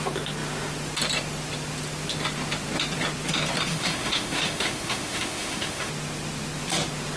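Small hand screwdrivers clicking and scraping against a 3D-printed plastic locomotive chassis as the buffer bolts are turned in: a run of light, irregular ticks, with one sharper knock about six and a half seconds in.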